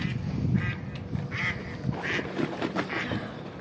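Telescopic aluminium ladder clicking as it is let down against the hull, followed by a run of about five short squawks spaced under a second apart.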